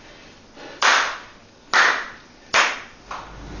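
Three slow handclaps, a little under a second apart, each sharp and ringing briefly in the room: a slow, mocking applause.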